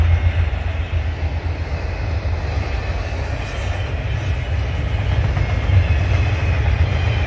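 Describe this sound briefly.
Double-stack intermodal freight train of container-laden well cars rolling past, its wheels running steadily on the rails with a continuous low rumble.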